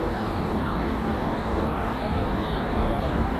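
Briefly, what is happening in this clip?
Boeing 747-400 freighter's four jet engines at taxi idle, heard from a distance: a steady, even hiss with a faint low hum.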